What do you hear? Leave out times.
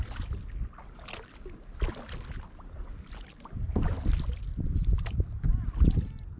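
Kayak paddling on a lake: paddle strokes and water splashing and knocking against the plastic hull.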